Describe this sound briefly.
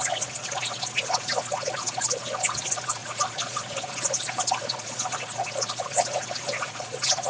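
Saltwater aquarium water trickling and splashing, a steady patter of small splashes over a low, constant hum.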